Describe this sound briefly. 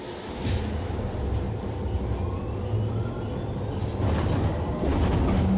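Iveco Urbanway 12 Hybrid city bus pulling away from a stop, heard from inside.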